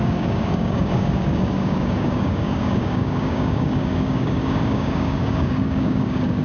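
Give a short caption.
Kawasaki Ninja 400's parallel-twin engine running at a steady highway cruise, its pitch dipping slightly and recovering a few times with small throttle changes, under constant wind and road noise.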